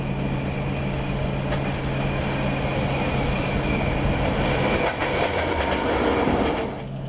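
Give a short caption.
Czech diesel locomotives of classes 749 and 754 running at a station platform, a steady low engine hum across several cut-together shots.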